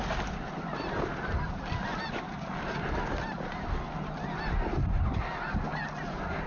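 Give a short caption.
A large flock of snow geese calling nonstop, many overlapping honks blending into a continuous din.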